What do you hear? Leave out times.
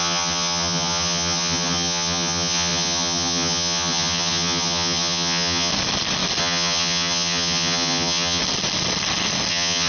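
Flux-cored wire-feed arc welding a fillet weld on steel angle bar, the machine at about 22½ volts with the wire feed a little light.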